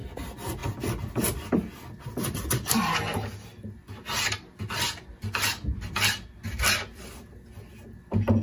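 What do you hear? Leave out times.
Kitchen knife slicing raw carrots on a plastic cutting board.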